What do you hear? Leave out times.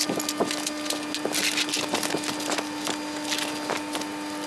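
Heavy rubberised fabric of a deflated inflatable kayak rustling and creasing in uneven swells as it is rolled up tightly, squeezing the air out.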